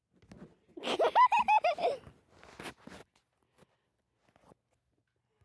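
A high-pitched giggle: a fast run of short rising-and-falling laughing pulses lasting about a second, followed by a few bursts of blanket rustling and phone handling.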